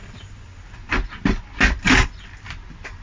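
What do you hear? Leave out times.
Handling knocks and clicks from the BBC Master Compact's keyboard and plastic case being moved during reassembly.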